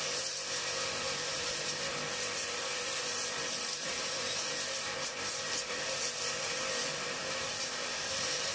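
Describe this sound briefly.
Starq W3A electric pressure washer running steadily, its motor and pump giving a constant hum under the hiss of the high-pressure water jet spraying a motorcycle's rear wheel.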